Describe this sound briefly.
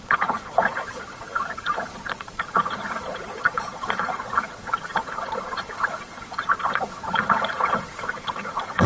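Kayak paddle strokes: the blades dipping and splashing, with water dripping off them and lapping against the plastic hull.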